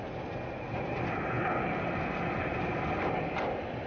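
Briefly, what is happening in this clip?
Open-top tourist railcar running steadily along the rails.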